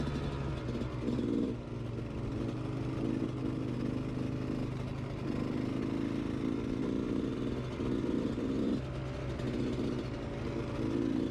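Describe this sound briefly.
Off-road vehicle engine running on a trail.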